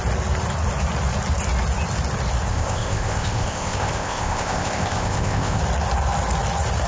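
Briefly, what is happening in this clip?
Steady rain falling, heard as an even hiss.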